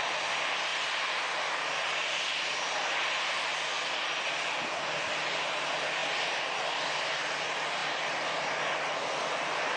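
Jet airliner's engines producing a loud, steady rushing noise as the plane approaches at low altitude.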